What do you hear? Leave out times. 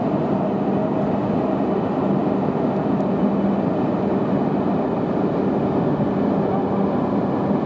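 E5-series shinkansen running along the station platform: steady rail and running noise with a faint electric motor whine, growing slowly louder.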